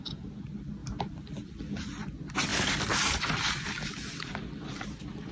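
A picture book's paper page being turned, a brief rustle about two and a half seconds in. Otherwise near silence, with a few faint clicks.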